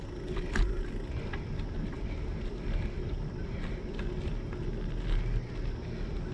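Riding a bicycle on an asphalt path, heard through a GoPro's microphone: steady wind buffeting and tyre rumble, with a few sharp clicks and rattles from the bike about half a second in and near the end.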